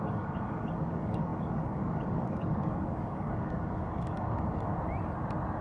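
Steady rumble of a Boeing 777-300ER's GE90 jet engines as the airliner lands, with faint short bird calls over it.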